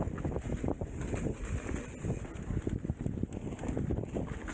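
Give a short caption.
Wind buffeting the microphone of a camera riding on a mountain bike, with dense rattling and knocks from the bike over a rough dirt trail.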